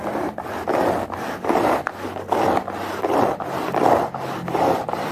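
Handheld manual carpet sweeper, fitted with a damp sponge strip, pushed back and forth over a shaggy rug: repeated rubbing strokes, about two a second.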